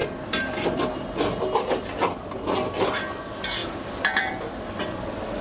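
Long steel spatula scraping and knocking against a steel pan, in repeated irregular strokes with a faint metallic ring. It is stirring thick onion-and-spice masala paste as it fries down (bhuna).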